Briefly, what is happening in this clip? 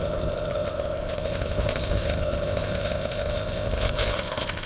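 Orbea mountain bike ridden fast down a dirt and gravel trail, heard from the rider's own camera: steady rolling tyre and wind noise with frequent sharp clicks and knocks as the bike rattles over bumps.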